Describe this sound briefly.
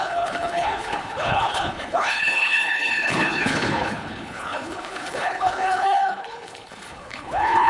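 Several protesters shouting and yelling long, high calls.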